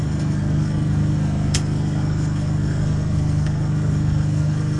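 Seat León race car's engine idling steadily, heard from inside the cabin, with one brief light click a little under two seconds in.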